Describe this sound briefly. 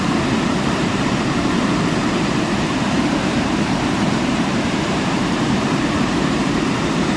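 Waterfall in full spate pouring into a muddy pool.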